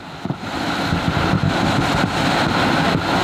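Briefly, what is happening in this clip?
Wind buffeting the microphone, together with the steady hiss and irregular knocks of a sled dragged over hard, wind-packed snow.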